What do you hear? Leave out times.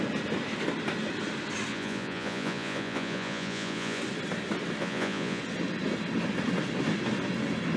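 Freight train's boxcars and covered hopper cars rolling steadily past close by, steel wheels running on the rails.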